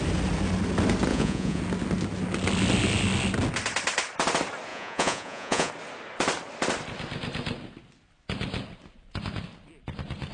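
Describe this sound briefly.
Airsoft rifles firing on full auto.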